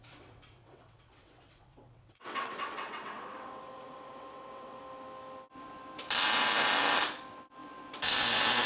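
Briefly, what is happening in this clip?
MIG welder arc crackling as steel weld bungs are welded solid onto a tie rod tube.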